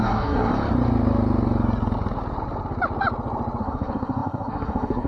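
ATV (four-wheeler) engine running under throttle, then easing off to a steady, pulsing idle about two seconds in. Two short high chirps about three seconds in.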